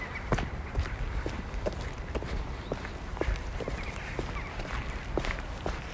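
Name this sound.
footsteps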